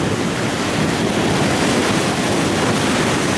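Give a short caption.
Small Gulf of Mexico waves breaking and washing up a shelly sand beach.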